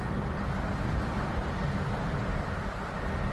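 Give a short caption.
A heavy crane's engine running steadily with a low rumble under load. A warning beeper sounds in runs of short, evenly spaced beeps that come and go.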